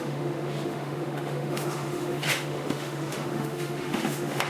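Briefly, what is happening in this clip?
Steady low machine hum with a few sharp clicks and clatters of metal utensils such as tongs.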